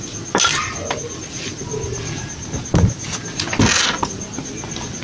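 A few light, separate knocks on the wooden wardrobe, about a second in and again around three and four seconds, with faint scraping handling sounds between them.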